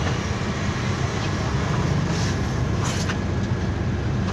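Intercity bus engine and road noise heard from inside the cabin while the bus drives: a steady low rumble, with two short hisses near the middle.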